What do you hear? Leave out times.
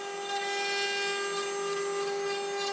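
Multi-head CNC wood router's 1.5 kW water-cooled spindles whining at one steady high pitch while the bits carve wood.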